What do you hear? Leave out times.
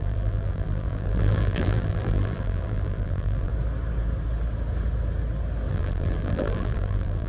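Scania N94UD double-decker bus's diesel engine and road rumble, heard inside the bus.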